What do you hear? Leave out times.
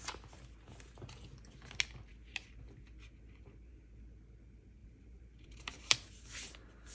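Scattered small clicks, taps and rustles of paper and sticker sheets being handled on a planner page.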